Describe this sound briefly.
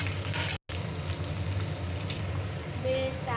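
Hot oil sizzling steadily in a small pan as green chillies are dropped in to fry with mashed boiled kabhro (fig) and potato.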